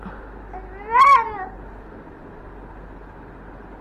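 A toddler's single high, drawn-out whining cry about half a second in, rising and then falling in pitch.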